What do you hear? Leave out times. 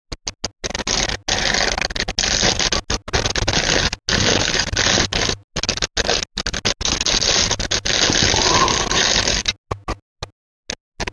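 Thin plastic bag crinkling and rustling in scattered faint bursts as it is slit with a hobby knife, torn open, and a plastic model car body is pulled out of it.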